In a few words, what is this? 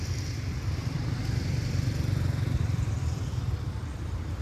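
diesel locomotive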